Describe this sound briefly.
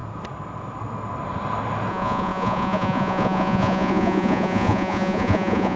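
CrossCountry Voyager diesel multiple unit passing at speed.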